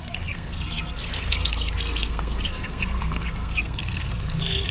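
A flock of ducklings peeping constantly while they feed, many short high-pitched peeps that mostly fall in pitch, over a low rumble. Near the end a steady high tone joins in.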